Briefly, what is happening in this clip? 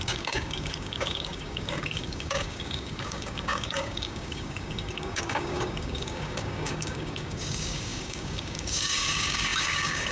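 Scattered sharp clicks and clinks of kitchen utensils knocking against a nonstick frying pan, a glass bowl and a glass pot lid as soufflé pancake batter is spooned into the pan.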